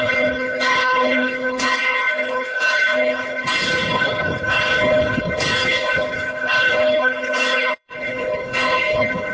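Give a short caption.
A single church bell tolling, struck over and over at a steady pace with each stroke ringing on into the next.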